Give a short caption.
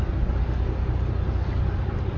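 Steady low drone of a cruise boat's engine under way, with the hiss of moving water and air.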